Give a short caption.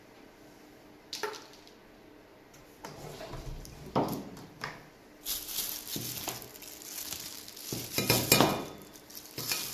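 Handling noise from a vacuum's corrugated plastic suction hose and metal wand tubes as they are unwrapped and moved about: plastic wrapping rustling, the hose knocking and the metal tubes clinking.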